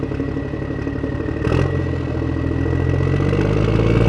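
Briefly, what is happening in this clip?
Motor vehicle engine running and being revved.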